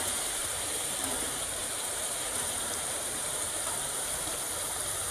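Steady sizzling hiss of green beans and onion-tomato masala frying in oil in a kadhai as diced raw potatoes are tipped in by hand, with a light knock at the start.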